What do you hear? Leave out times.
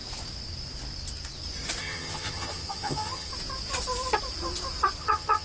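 Chickens clucking faintly: clusters of short clucks.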